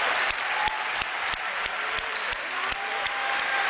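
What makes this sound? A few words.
crowd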